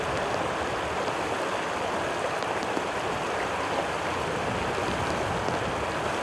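Shallow mountain stream rushing over rocks: a steady, even wash of running water that stops abruptly near the end.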